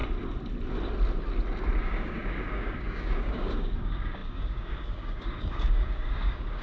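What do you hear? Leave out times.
Wind buffeting the microphone over sea water lapping and washing against a board.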